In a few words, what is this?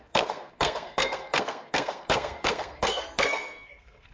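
pistol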